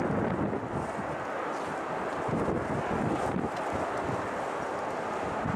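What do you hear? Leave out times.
Wind buffeting the microphone in irregular gusts, over the steady distant noise of a Boeing 777-200LR's GE90 turbofan engines on final approach.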